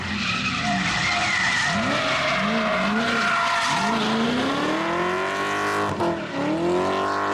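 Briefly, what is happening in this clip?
Drift cars sliding around a track: engines revving up and down with the throttle while the tyres screech.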